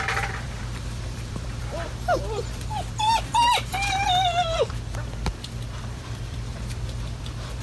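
German Shepherd puppy whining: a string of short, high, wavering whines from about one and a half seconds in, ending in a longer one of about a second.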